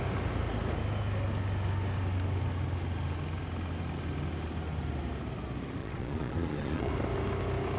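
Yamaha Aerox S 155 scooter's single-cylinder engine running steadily while being ridden, under a haze of wind and road noise. The engine note eases briefly about five and a half seconds in.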